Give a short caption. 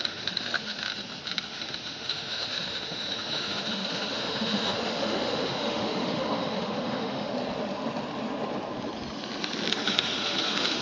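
Roundhouse Darjeeling Garratt live-steam garden-railway locomotive running with its train: a fast, soft exhaust beat over steady steam hiss.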